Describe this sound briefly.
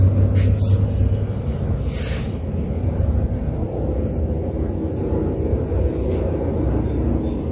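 A steady low rumble.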